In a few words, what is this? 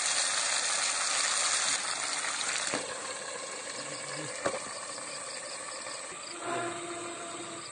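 rushing noise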